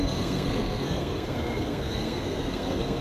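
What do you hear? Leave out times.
CFMoto CForce 800 ATV running under way: a steady low engine and drivetrain rumble with a thin high whine over it.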